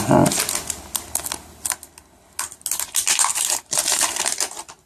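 Foil booster-pack wrapper crinkling and being torn open, a run of sharp crackles and rustles in clusters with short pauses.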